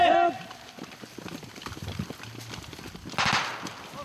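Several soldiers shout together at the start, then soft scuffing and rustling of movement over dirt and grass, and a short, sharp rattling burst a little over three seconds in.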